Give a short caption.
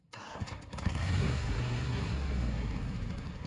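Power King garden tractor's engine being cranked by its electric starter on a jump starter.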